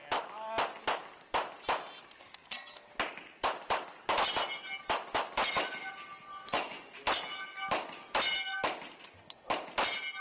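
Handgun shots fired rapidly at steel targets, about thirty sharp reports in quick groups with short pauses between them. Many are followed by the clear ring of struck steel plates.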